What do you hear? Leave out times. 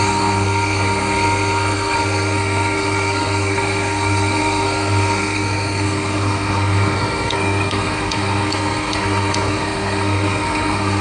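Schneeberger Centromat grinding machine running on test, a steady mechanical hum and whine.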